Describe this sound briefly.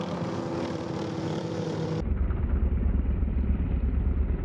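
CVR(T) Spartan FV103 tracked armoured personnel carrier driving past, its engine running loudly with the pitch drifting up and down.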